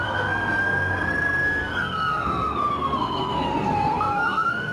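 Emergency vehicle siren on a slow wail: it sweeps up quickly, holds high, slides slowly down and sweeps up again about four seconds in. Under it is a steady rush of jet noise from the Boeing 787-9 airliner on final approach.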